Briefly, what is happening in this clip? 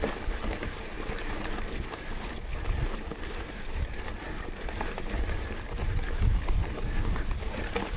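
Mountain bike being ridden along a dirt trail: a gusty low rumble of wind and ground noise.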